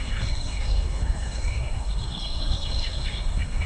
Rue des Agneaux, Orgerus, France - Robin singing - end of the day - third weeks of spring
I was on a quiet street, I was locking for a zone where I can heard differents bird's sound at the end of this sunny day.